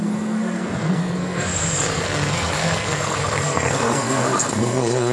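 Turbocharged four-cylinder engine of a Mitsubishi Lancer Evolution rally car driven hard as it passes at speed, with a loud rush of engine and tyre noise. Near the end the engine note climbs steadily as it accelerates.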